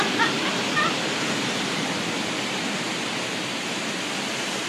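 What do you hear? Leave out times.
Steady wash of ocean surf breaking on the beach below, heard from high up as an even rushing noise.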